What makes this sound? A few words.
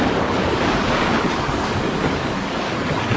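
rapids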